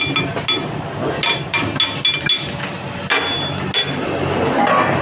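A metal rod tapping on the freshly welded joint of a steel truck axle: about a dozen sharp metallic taps, each ringing briefly, quick and irregular at first, then one more after a pause. A short louder scrape comes near the end.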